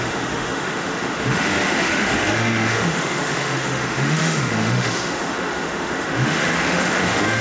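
Off-road 4x4 engine revving up and down in repeated bursts while working under load in deep mud and water.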